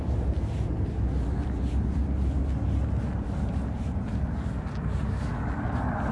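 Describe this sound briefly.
Street ambience heard while walking: a steady low rumble of traffic.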